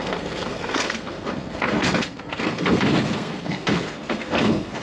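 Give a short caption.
Emergency foil (rescue) blanket crinkling and crackling as gloved hands tuck it around a patient on a stretcher, in irregular crackles.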